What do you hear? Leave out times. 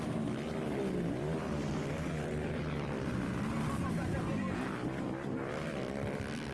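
Motocross bike engines racing on a dirt track, several at once, revving up and down as the riders accelerate out of turns and shift.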